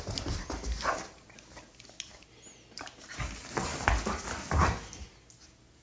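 Two dogs, a Doberman and a smaller grey-and-white dog, play-fighting: play vocalizations mixed with scuffling and thumps of paws and bodies, in two bouts, about a second long near the start and again around three and a half to four and a half seconds in.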